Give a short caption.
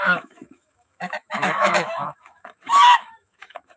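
A flock of domestic geese calling while they feed, with short calls and honks coming irregularly and overlapping.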